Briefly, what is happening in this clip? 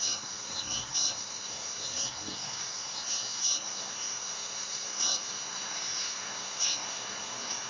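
American goldfinch calling.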